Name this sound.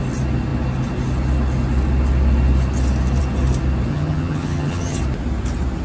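knife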